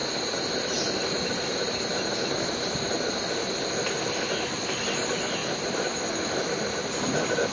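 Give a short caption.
Rainforest insects droning in a steady, unbroken chorus of several shrill tones.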